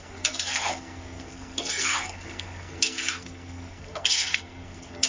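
A utensil stirring and scraping through a pan of beef and white radish stew, in several separate strokes about a second apart, mixing in the powdered stock.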